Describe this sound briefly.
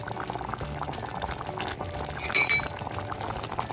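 Thick curry bubbling at a steady boil in a metal pot, a continuous crackle of small bursting bubbles, with one sharp clink late on.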